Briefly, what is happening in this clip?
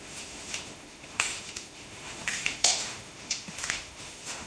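Footsteps and scuffs on a hard concrete floor.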